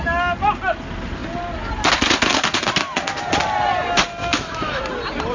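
A volley of handheld confetti cannons going off: a quick string of sharp pops beginning about one and a half seconds in and lasting a couple of seconds.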